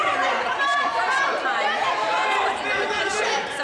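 Several spectators' voices chattering and calling out at once, overlapping into an unintelligible crowd babble in a gym.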